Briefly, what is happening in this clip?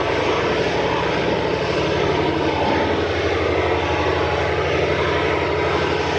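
A steady low mechanical drone with a fast even pulse, under a constant hiss, unchanging throughout.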